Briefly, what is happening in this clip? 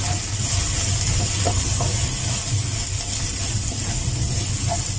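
Diced onion sizzling in hot oil in a wok, a steady hiss, while a wooden spatula stirs it around the pan.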